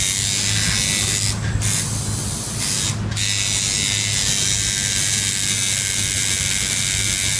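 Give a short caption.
Electric tattoo machine buzzing steadily while it works ink into skin. Its drone dips briefly.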